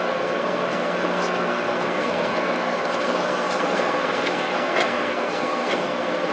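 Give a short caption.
Steady engine drone with a stack of even tones, holding the same pitch and level throughout.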